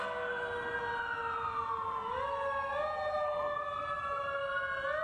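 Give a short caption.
Several fire-truck sirens wailing at once, their rising and falling tones overlapping, with one low tone sliding slowly downward.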